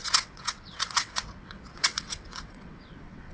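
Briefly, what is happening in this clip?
Quick flurries of clicking and clacking from the plastic layers of a 30th Anniversary Rubik's Cube being turned in a speedsolve; the cube is lightly lubed with silicone yet turns stiffly.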